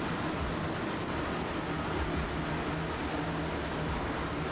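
Steady mechanical drone inside a ferry's vehicle deck: the ship's engines and ventilation running with a low, even hum.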